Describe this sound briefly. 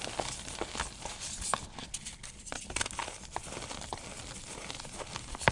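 Blocks of gym chalk crushed and crumbled between the fingers: dry, powdery crunching and rustling, with sharp snaps as pieces break, a few of them much louder.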